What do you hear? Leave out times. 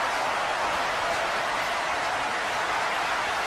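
A loud, steady hiss of noise with no tone or rhythm in it.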